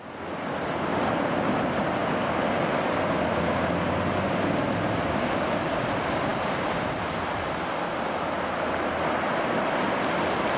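Ocean surf, waves breaking and washing in as a steady rush that fades in from silence over about the first second.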